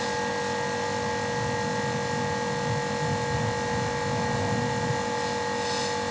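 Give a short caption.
Kärcher HD 5/15 C pressure washer's electric motor and piston pump running steadily under load, with a constant whine, while the high-pressure jet sprays the car, the test run of a freshly rebuilt pump.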